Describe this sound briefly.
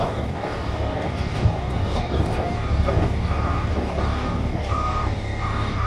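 Semi truck's backup alarm beeping steadily in even repeats over the diesel engine's low running drone as the rig reverses a livestock trailer.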